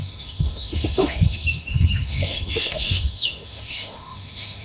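Birds chirping again and again, short, mostly falling calls, fairly faint, over a low uneven rumble with a few soft knocks.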